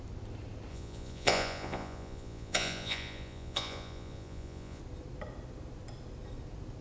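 A metal spoon clinking against ceramic bowls: about five light clinks spread out, the first one, a bit under one and a half seconds in, the loudest, several with a brief high ring.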